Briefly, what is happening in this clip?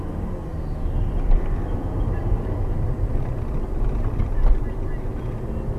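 Car engine and road noise heard from inside the cabin as the car accelerates.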